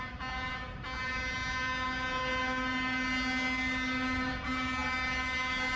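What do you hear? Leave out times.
An Amtrak passenger train's cars roll past, their wheels rumbling and clattering over the rail joints.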